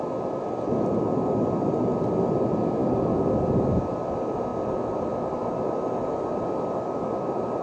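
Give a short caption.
High-power leaf blower running steadily, blowing air through a dryer vent duct, with a steady high whine over the rush of air.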